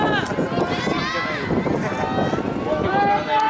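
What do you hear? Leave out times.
Several voices at the trackside shouting encouragement to passing middle-distance runners, the calls overlapping with hardly a break.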